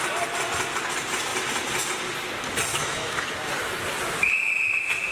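Ice rink game noise of skates and sticks with sharp clicks, then a referee's whistle blown in one long steady blast near the end, stopping play.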